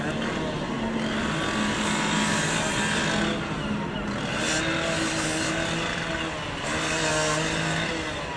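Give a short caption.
Handheld cordless power tool cutting into the wrecked yacht's fibreglass and wiring. The motor runs in about five bursts, the first the longest, and there is a harsh high cutting noise each time the blade bites.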